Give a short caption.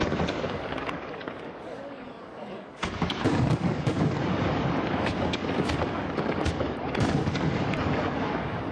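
Aerial firework shells bursting in a dense, continuous barrage of sharp bangs over a loud rumble.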